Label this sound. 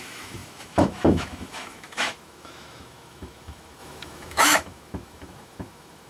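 drill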